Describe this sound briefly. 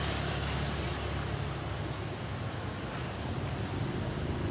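Street traffic.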